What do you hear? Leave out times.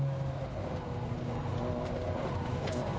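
MG F rally car's mid-mounted four-cylinder engine heard from inside the cabin at stage pace, rising in pitch through the gears again and again, with brief dips at each gear change.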